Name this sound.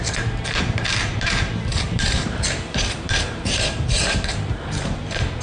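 spoon scraping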